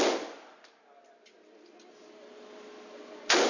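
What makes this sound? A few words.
rifle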